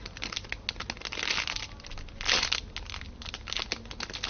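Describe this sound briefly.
Clear plastic packaging bag crinkling as a bagged squishy toy is handled and turned over in the hands.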